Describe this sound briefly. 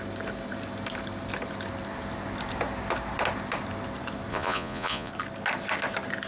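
Small dog, a Toy Manchester Terrier, chewing and crunching a raw meaty bone.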